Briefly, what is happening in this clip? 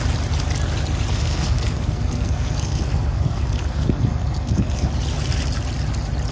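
A speedboat running past at speed, its engine drone mixed with wind on the microphone and water wash.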